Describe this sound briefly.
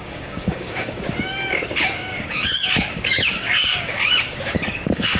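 Rose-ringed parakeets calling.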